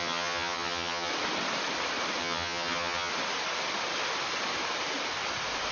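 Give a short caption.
Waterfall rushing over rock.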